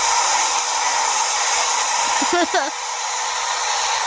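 Steady rush of air from a small electric blower or fan standing on the floor, blowing hard enough to lift a baby's bib, with a thin steady whine under the noise. A baby gives a brief vocal sound about two and a half seconds in.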